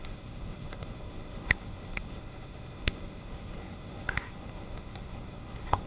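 Light scattered clicks and rustles as a dog delivers a retrieved Canada goose into a straw-covered blind and the bird is taken from its mouth, over a steady low rumble.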